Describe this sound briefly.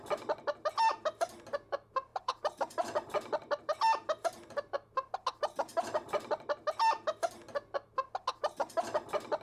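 Chickens clucking: runs of rapid clucks with one louder squawk.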